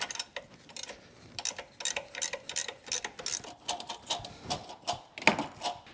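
Socket ratchet clicking in runs as a 24 mm socket backs out the press bolt of a front crankshaft seal installer tool.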